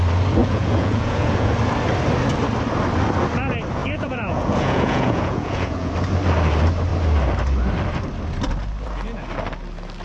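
Suzuki Jimny JB74's 1.5-litre four-cylinder petrol engine revving under load as the 4x4 claws up a rough dirt slope, a wheel spinning and throwing up gravel and dust. The engine note drops lower and quieter near the end.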